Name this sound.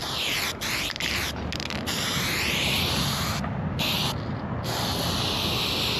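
spray paint can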